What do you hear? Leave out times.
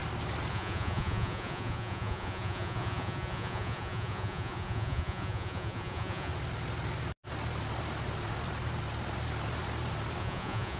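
Steady rain falling on a paved yard, an even hiss of drops.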